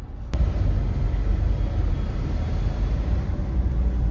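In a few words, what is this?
car interior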